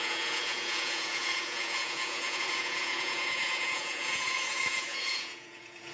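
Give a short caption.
SKIL 3386 9-inch band saw ripping a 3/4-inch oak board: a loud steady hiss of cutting over the motor's even tone, with no sign of bogging down in the hard wood.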